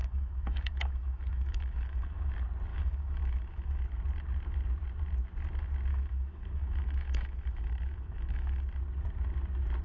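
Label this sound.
wind noise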